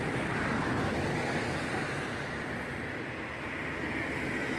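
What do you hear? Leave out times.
Road traffic passing on a city avenue.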